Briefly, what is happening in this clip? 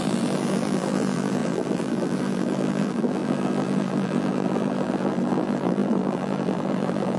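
Two-wheeler's engine running at a steady riding speed, a constant drone that holds its pitch, heard from the moving bike.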